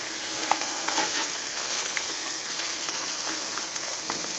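Ground beef frying in a skillet: a soft, steady sizzle with a couple of faint pops in the first second or so.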